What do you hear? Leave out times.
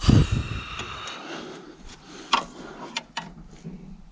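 A steel bar clinking and scraping against the roller chain and sprocket of a Welger baler's drive as it is levered to check chain tension and play.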